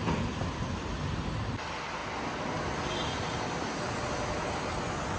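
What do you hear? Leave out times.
City street ambience: steady traffic noise from passing cars.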